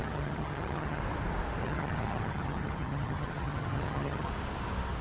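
Steady city traffic noise: cars driving on a rain-wet road, with a constant low rumble and tyre hiss.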